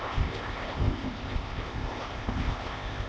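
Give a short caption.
Wind buffeting the microphone in gusts over a steady wash of small waves.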